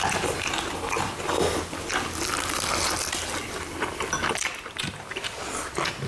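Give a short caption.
Close-up eating sounds: chewing and slurping of thin somyeon noodles and braised dried pollack, with many small clicks of chopsticks and mouths.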